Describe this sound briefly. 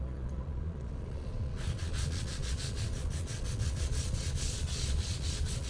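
Wet/dry sandpaper rubbed by hand along the cut edge of a PVC trim board, wet-sanding in quick back-and-forth strokes.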